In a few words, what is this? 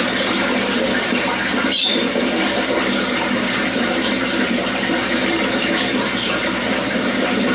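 conure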